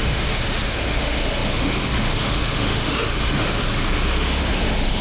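A vehicle engine idling steadily, a constant rushing noise over a low rumble, with a faint tap about three seconds in.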